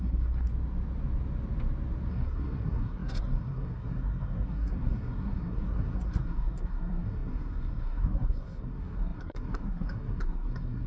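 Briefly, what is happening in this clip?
In-cabin sound of a Kia Rio's 1.2-litre four-cylinder petrol engine and tyres on the road in city driving.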